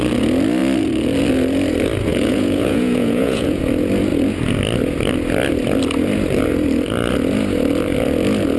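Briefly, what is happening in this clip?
Single-cylinder 450cc four-stroke motocross bike engine close to a helmet camera, revving up and down as the rider works the throttle through the gears, with wind rushing over the microphone.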